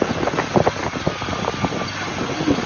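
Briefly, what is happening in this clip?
Honda CB450T Hawk's parallel-twin engine running while the motorcycle is ridden along the road, heard from the rider's seat, with many irregular crackles over a steady noisy rush.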